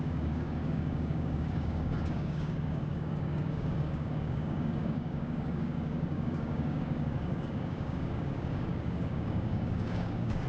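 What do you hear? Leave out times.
Route bus driving along, heard from inside the cabin near the front: a steady low engine hum and road noise, with occasional faint clicks and rattles.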